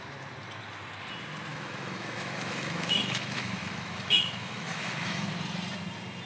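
Steady street traffic rumble with two short metallic clinks of aluminium food containers and lids in the middle, and a sharp click near the end.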